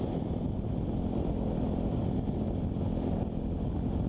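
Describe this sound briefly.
Dirt-style motorcycle engine running at a steady cruise, its note drifting slowly up and down with small throttle changes, under heavy wind rush on the helmet-mounted microphone.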